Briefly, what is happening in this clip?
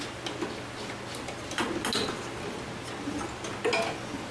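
Irregular clicks and light knocks of hands handling the wiring harness, connectors and metal parts inside an open furnace cabinet, while a new igniter is reconnected and set in place. The handling gets busier.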